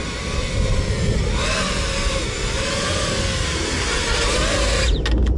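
5-inch FPV quadcopter on Gemfan Hurricane 51466 V2 three-blade props, its propellers buzzing with a loud, wavering whine. The whine grows louder about a second in, then drops away abruptly about four and a half seconds in.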